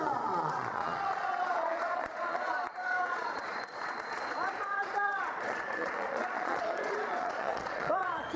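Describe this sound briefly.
A room full of people talking over one another, with applause.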